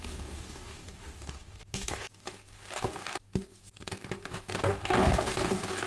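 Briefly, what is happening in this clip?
Hands crushing and crumbling blocks of dyed gym chalk (magnesium carbonate) into powder: dry crunching with many short, crisp cracks at irregular intervals.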